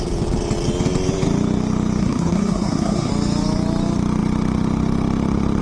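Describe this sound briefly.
Briggs & Stratton LO206 single-cylinder four-stroke kart engine running hard on track, heard from the driver's seat. Its pitch rises again and again as the kart accelerates out of the corners and drops back when he lifts off.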